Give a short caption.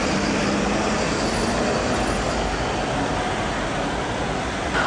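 Emergency vehicle siren over road traffic.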